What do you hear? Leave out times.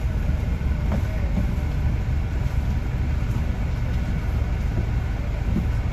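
Steady low rumble of a double-decker bus's engine and tyres, heard from inside the upper deck while it drives along in traffic.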